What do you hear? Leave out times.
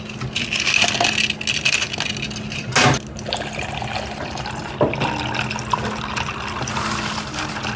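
Handling sounds of bubble tea being made by hand: plastic cups clicking and knocking as they are picked up and set down, with short spells of liquid pouring.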